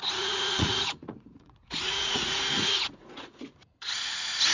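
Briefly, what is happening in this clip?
Cordless drill with a twist bit boring into thin PVC pipe, run in bursts: two quick blips.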